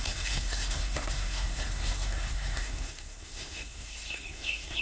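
Footsteps and rustling through grass and undergrowth over a low rumble that stops about three seconds in. Then a bird starts calling a rapid series of short, sharp, high notes, each dropping in pitch, coming faster toward the end.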